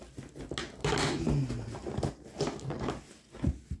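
Scissors cutting and scraping into the packing tape and cardboard of a parcel: a few short, irregular bursts of scraping and rustling, the loudest about a second in.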